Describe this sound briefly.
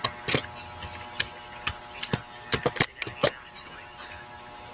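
Computer keyboard typing and clicking in irregular quick clusters, over a steady hum.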